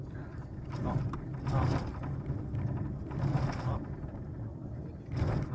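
Inside a car's cabin on a rough gravel road: a steady low drone of engine and tyres, with repeated clattering and rattling as the car jolts over the stones. The loudest, sharpest knock comes just before the end.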